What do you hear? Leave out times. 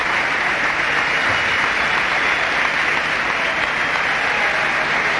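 Large crowd applauding and cheering in a dense, steady wall of clapping and shouting that holds at the same level throughout.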